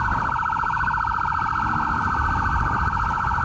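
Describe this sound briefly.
Police motorcycle siren sounding continuously with a fast warbling tone, over the motorcycle's engine and wind noise; the engine note rises and falls as the bike speeds up and slows.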